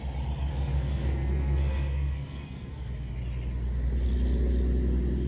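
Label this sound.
vehicle engine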